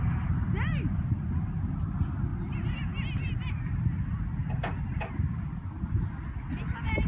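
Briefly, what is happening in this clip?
Distant shouts and calls of youth soccer players across the field, short and high-pitched, over a steady low rumble of wind on the microphone.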